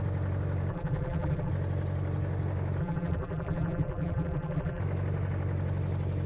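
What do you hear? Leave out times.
Allis-Chalmers G tractor's small four-cylinder gasoline engine running with a steady, even hum while the tractor drives slowly.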